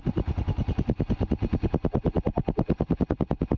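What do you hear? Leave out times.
Small single-cylinder four-stroke engine of a Honda Pop motorcycle idling cold just after start-up, with a steady fast putter.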